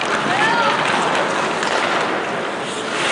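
Ice hockey game sound in an indoor rink: a steady wash of play and crowd noise, with indistinct shouting voices rising and falling about half a second in and a few sharp clicks.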